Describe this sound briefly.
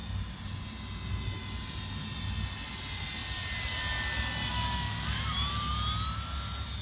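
Electric motor and propeller of an E-flite PT-17 radio-controlled biplane whining in flight. Its pitch rises and falls in smooth steps several times as the throttle is changed and the plane passes. Underneath runs a steady low rumble of wind on the microphone.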